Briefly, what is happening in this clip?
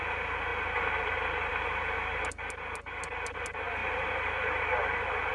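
President Lincoln II+ CB transceiver's receiver hissing on single sideband as it is stepped through 27 MHz channels, with static and faint, garbled sideband voices.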